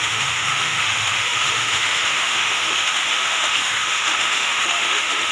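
Floodwater flowing: a steady, even rush of running water.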